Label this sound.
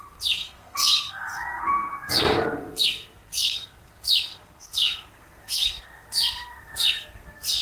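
bird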